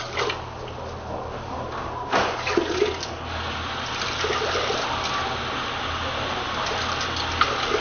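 Water running steadily with a rushing hiss, growing louder about two seconds in.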